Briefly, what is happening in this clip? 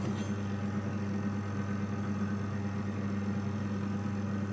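Electric chicken cutting machine running with a steady low hum. Several brief rasping scrapes come as pieces of chicken are fed through its rotating blade.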